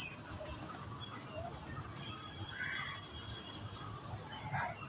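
Steady high-pitched insect chorus of crickets. A bird gives short falling whistles three times, about two seconds apart.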